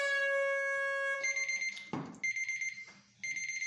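Timer alarm going off as the two-minute challenge countdown hits zero, signalling time's up. A long low buzz lasts about a second and a half, then a higher beeping tone sounds in three short bursts, with a brief rush of noise between the first two.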